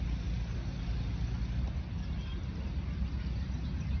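Steady low rumble of wind buffeting the microphone, with a faint outdoor hiss and no distinct events.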